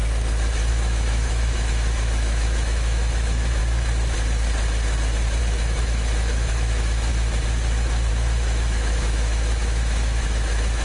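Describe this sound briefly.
1986 Chevy truck's Quadrajet-carbureted engine idling steadily. The owner judges it to be running pretty good after he set the choke's vacuum pull-off to open the choke less.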